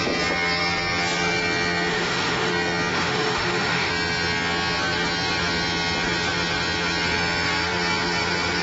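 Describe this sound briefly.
Electric hair clippers running with a steady buzz while cutting short hair.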